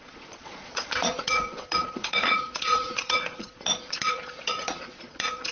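A metal spoon clinking and scraping against a glass bowl, each tap setting the bowl ringing with a clear two-note tone. The taps come in quick runs, starting about half a second in.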